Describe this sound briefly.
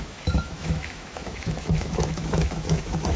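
Flour sifted through a fine mesh sieve over a glass mixing bowl.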